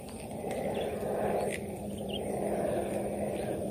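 Outdoor ambience dominated by a low rumble and a steady hum of a distant engine, with a few faint bird chirps.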